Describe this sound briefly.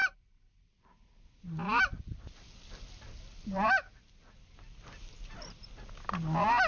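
Goose honks blown on a hunter's hand-held goose call at close range.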